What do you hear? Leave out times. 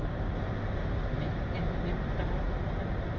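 Steady low road-and-engine rumble inside the cabin of a 2002 Dodge Grand Caravan minivan cruising at highway speed.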